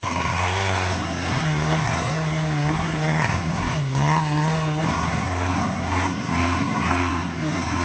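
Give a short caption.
Off-road 4x4's engine running steadily under load, its pitch wavering up and down.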